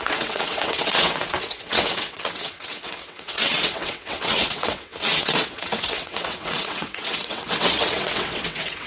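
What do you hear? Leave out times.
Plastic wrapping crinkling and rustling in irregular bursts as a keyboard is unpacked from its box and clear plastic bag.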